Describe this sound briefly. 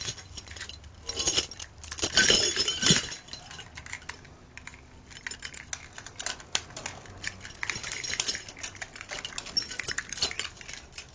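Keys jangling and metal lock hardware on a security gate and door rattling and clinking in irregular bursts.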